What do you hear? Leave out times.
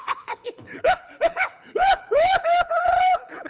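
A man laughing hard.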